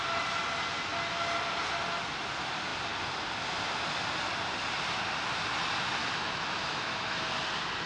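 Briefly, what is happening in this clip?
Boeing 787-8 airliner's Rolls-Royce Trent 1000 turbofans spooling up to takeoff thrust.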